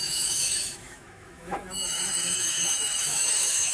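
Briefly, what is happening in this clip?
Steel blade being ground on a spinning bench grinding wheel: a high, hissing grind in three long passes with short breaks between.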